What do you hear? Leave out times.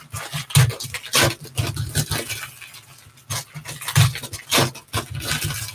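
Foil trading-card pack wrappers being torn open and crinkled by hand, with the cards inside handled and set down. Many sharp, irregular crackles and snaps.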